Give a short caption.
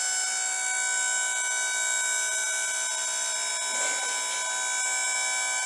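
Wood-Mizer LT40 sawmill's electric hydraulic pump running under load as it moves the log loading arms: a steady, high, multi-tone whine that starts abruptly and holds an even pitch and level.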